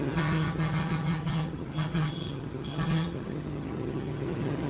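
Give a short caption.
Bus engine running steadily under road and wind rumble, heard from inside a Tamil Nadu state bus on the ghat road to Kodaikanal. A horn honks in short blasts.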